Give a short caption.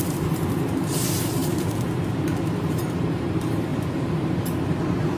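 Steak sizzling on a teppanyaki steel griddle.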